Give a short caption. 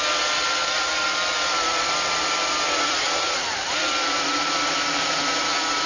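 Ego CSX5000 cordless electric chainsaw, fitted with a .325 7-tooth rim sprocket for lower chain speed and more torque, cutting through a large log under load. The motor's whine dips in pitch and recovers several times as the chain is leaned into the wood.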